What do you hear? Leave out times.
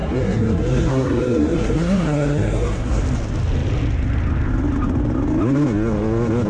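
KTM 250 SX two-stroke motocross engine ridden hard, heard from on the bike: the revs climb and fall over and over as the throttle is opened and chopped.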